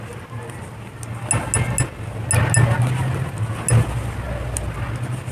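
Knitting needles clicking lightly against each other as stitches are worked: a scattering of short, sharp ticks, about seven of them from one and a half seconds in, over a faint rustle of yarn and handling.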